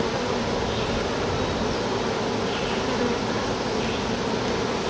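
Many honey bees buzzing steadily around open nuc hive boxes: a constant, even hum.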